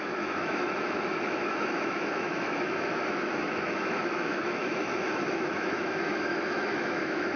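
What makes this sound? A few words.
hovercraft engine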